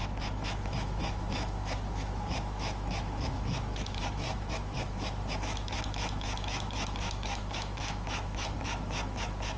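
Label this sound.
pastel pencil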